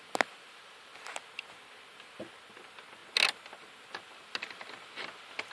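Scattered light clicks from a small palm ratchet and hand handling as a dash panel bolt is turned out, with one louder click about three and a half seconds in.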